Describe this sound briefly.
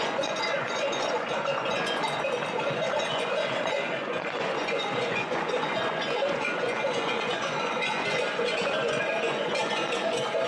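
Many livestock bells clanking and tinkling together, a dense, unbroken jangle.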